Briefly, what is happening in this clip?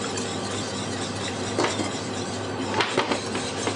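Wire whisk stirring a thick cream sauce in a stainless steel saucepan, with a few sharp metal clinks against the pan over a steady hiss.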